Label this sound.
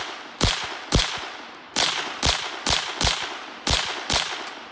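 rifle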